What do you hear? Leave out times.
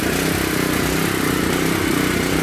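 Extreme ET4000 generator's open-frame gasoline engine running steadily and loudly close by.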